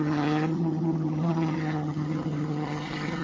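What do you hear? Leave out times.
Lada Niva's four-cylinder engine held at high, steady revs under load as the car pushes through a muddy river ford, with water splashing around the wheels.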